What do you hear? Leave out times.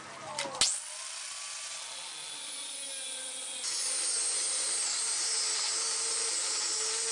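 A few knocks as the steel chain link is set in the vise.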